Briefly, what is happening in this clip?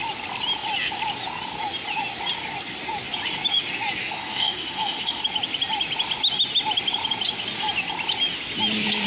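Wild bush ambience: a steady high-pitched insect drone, with birds chirping and calling on and off.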